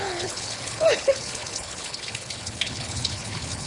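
Steady rain falling in a storm, with many individual drops ticking on hard surfaces.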